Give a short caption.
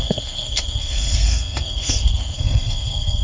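Steady high-pitched trilling of crickets runs throughout over a low rumble. Scattered sharp crunches and mouth sounds come from biting and chewing grilled frog off bamboo skewers.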